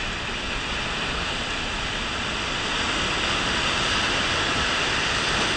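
Rough surf breaking and washing over rocks, a steady rush of whitewater that swells a little about halfway through.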